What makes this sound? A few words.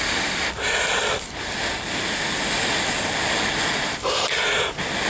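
blowing breath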